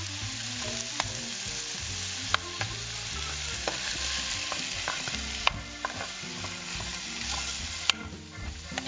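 A metal spoon stirring crème fraîche into chicken escalopes and onions in a hot non-stick frying pan: steady sizzling, with sharp clicks and scrapes of the spoon against the pan. The sizzle drops away near the end.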